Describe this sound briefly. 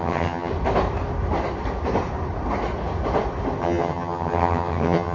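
Passenger train running at speed, heard from inside the carriage.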